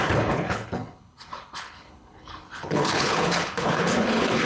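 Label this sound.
bench vise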